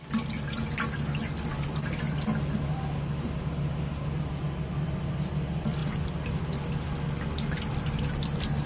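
Hot oil sizzling in a pot over a wood fire, with small irregular crackles and pops as spices fry in it, over a steady low hum.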